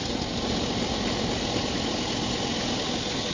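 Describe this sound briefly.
Large vertical band saw running steadily while a log is pushed along the table into the blade, with a steady high hiss.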